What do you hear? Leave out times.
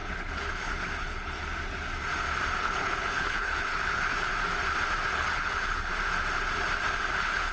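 Kawasaki Ninja 250 motorcycle engine running at a steady cruising speed, mixed with heavy wind noise on a helmet-mounted camera.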